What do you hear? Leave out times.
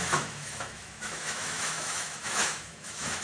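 Clear plastic sheeting draped over furniture rustling and crinkling as it is handled, in uneven swishes.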